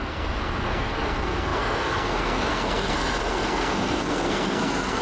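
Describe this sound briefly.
Kintetsu electric train accelerating: its traction-motor whine rises steadily in pitch over the running noise of the wheels.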